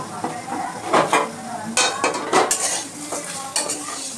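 Metal spatula scraping and tossing torn roti pieces in a steel pan, in irregular scrapes and clinks that begin about a second in, over the steady sizzle of the ghee they are frying in.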